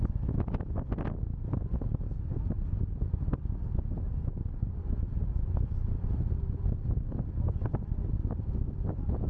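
Wind buffeting the microphone: a loud, uneven low rumble with scattered crackles.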